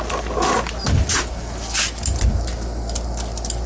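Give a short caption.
Small clicks and knocks of plastic and metal Beyblade parts being handled and set down on a table.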